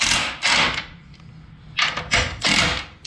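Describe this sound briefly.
An irregular series of about sixteen sharp knocks and clunks, in small clusters, from tools and metal parts being handled while a front-mount intercooler is bolted in place.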